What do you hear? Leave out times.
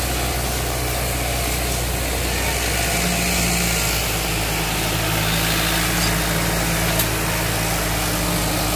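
Preet 5049 tractor's diesel engine running steadily under load as it pulls a full-open disc harrow through the soil.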